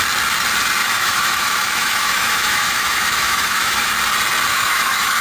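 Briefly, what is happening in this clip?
Battery-operated tin toy diesel locomotive (a Japanese cable-controlled set of the late 1950s–early 1960s) running along its track.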